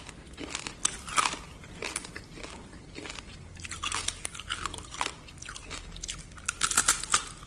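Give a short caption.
Crunching and chewing of deep-fried scorpion: brittle fried shell cracking in quick bites, close to the microphone.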